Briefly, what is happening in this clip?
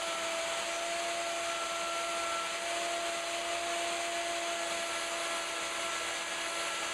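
Woodshop machine motors running steadily.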